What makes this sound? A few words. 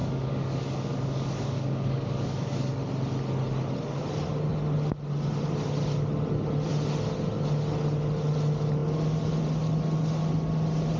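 outboard motor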